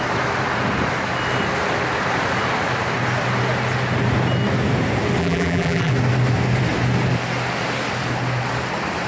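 A small motorboat's engine running at speed, a steady drone under the rushing water of its wake. The engine gets louder about three and a half seconds in, then eases off about seven seconds in.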